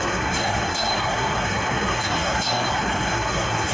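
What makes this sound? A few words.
crossing bell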